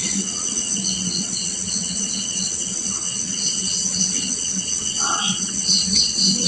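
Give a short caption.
Electric hand mixer running at a steady speed with a faint, even whine, its beaters whisking eggs and sugar in a plastic bowl.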